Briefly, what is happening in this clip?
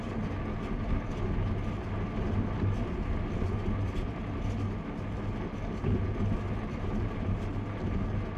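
Wind buffeting a bicycle-mounted GoPro's microphone, mixed with tyre noise on asphalt during an uphill ride.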